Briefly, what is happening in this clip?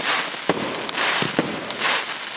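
Aerial fireworks display, with shells going off in a rapid, unbroken run of bangs and crackling.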